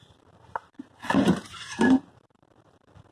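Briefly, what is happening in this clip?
Stainless steel tiffin containers clinking and clattering as they are taken out of an insulated plastic tiffin carrier and set down on a table.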